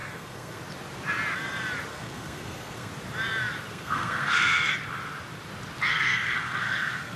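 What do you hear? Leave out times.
Crows cawing, a dozen or so harsh calls coming irregularly, some back to back, over a faint steady low hum.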